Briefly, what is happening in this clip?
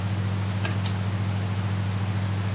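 Plastic bottom cover of a laptop being pressed back into place, giving four short sharp clicks as its clips snap in.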